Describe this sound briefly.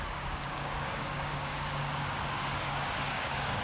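Outdoor air-conditioning condensing unit running: a steady fan and compressor hum with a low drone.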